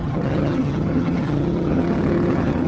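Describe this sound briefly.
Motocross bike engines racing around a track, several overlapping, their pitch rising and falling as riders work the throttle.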